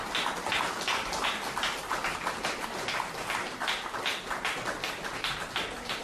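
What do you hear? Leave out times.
A small audience applauding.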